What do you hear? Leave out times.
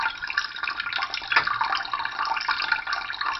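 Water running and splashing, like a tap into a sink, with many small crackly splashes.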